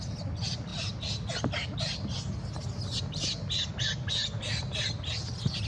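Newborn macaque screeching in distress, a rapid string of short, shrill cries about three to four a second, while its mother pins and handles it.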